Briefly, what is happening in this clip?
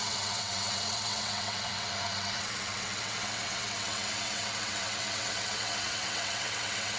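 Four-bucket milking machine's vacuum pump and single-phase electric motor running steadily.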